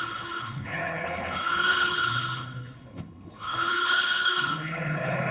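Romanov sheep bleating: three long, high-pitched bleats about two seconds apart, with shorter, lower, rougher bleats between them.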